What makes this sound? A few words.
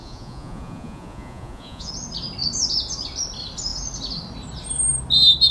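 bird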